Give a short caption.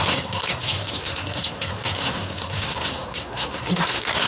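Plastic candy wrappers crinkling in short, irregular crackles as individually wrapped chewy candies are handled and unwrapped.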